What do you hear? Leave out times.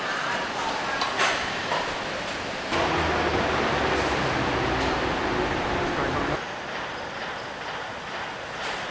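City street traffic with a murmur of distant voices.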